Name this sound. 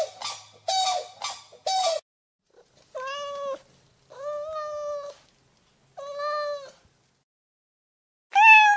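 crane, cat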